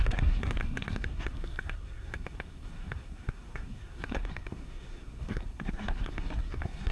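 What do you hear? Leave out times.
A Giant Full-E+ electric full-suspension mountain bike rolling along a rough dirt-and-rock singletrack: tyre rumble over the ground with frequent small rattles and knocks from the bike, mixed with wind buffeting the microphone.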